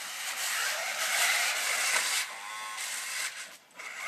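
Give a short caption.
Toy remote-control car's small electric motor whining, its pitch rising and falling as the car speeds up, slows and turns, with the wheels rattling on concrete.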